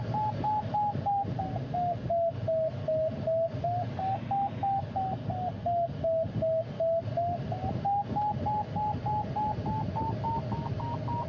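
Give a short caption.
ASK 21 glider's audio variometer beeping rapidly.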